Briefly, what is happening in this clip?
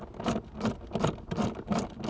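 Socket ratchet clicking as 10 mm bolts are undone.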